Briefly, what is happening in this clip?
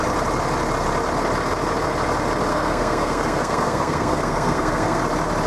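Deutz-Fahr tractor's diesel engine running steadily under load, close up, while towing a stuck off-road vehicle on a strap.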